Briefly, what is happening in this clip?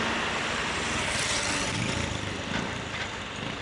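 Road traffic: a steady hiss of passing vehicles.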